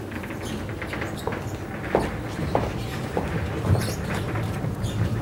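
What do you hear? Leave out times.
Footsteps of a person walking across a lecture-hall floor, with a few light, sharp knocks scattered through.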